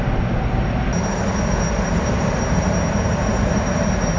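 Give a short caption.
Jetfoil's gas turbine engines running, a steady rushing noise with a thin high whine, as the boat moves off from the pier.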